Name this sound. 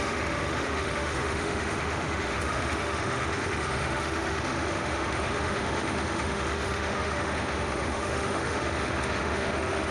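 ship horn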